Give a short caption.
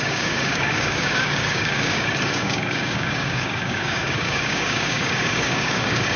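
Several ATV (quad bike) engines running steadily as the ATVs drive along a dirt track, heard from one of the moving ATVs, with a steady rushing noise over the engines.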